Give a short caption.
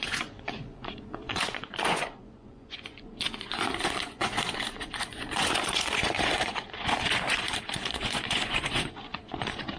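Plastic packaging being handled and torn open.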